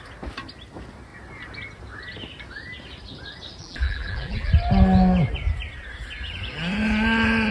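Two drawn-out livestock calls: a shorter one about four and a half seconds in and a longer, steadier one near the end. A low rumble runs under them and faint bird chirps come before them.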